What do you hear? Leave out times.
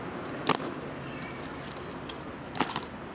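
Honor guard rifle drill.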